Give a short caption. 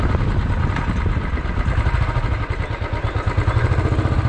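Small motorcycle engine running while riding, heard close with wind and road noise.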